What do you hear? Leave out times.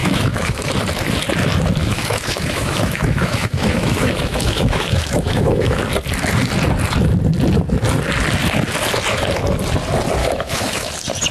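A beaded squishy ball with rubbery tendrils squeezed and rubbed in both hands close to a microphone: a continuous crackly rustling and rubbing with no pause.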